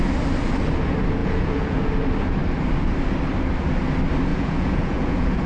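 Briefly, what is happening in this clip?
Tokyo Metro 7000 series subway car with Mitsubishi IGBT VVVF drive, heard from inside the car while running at speed.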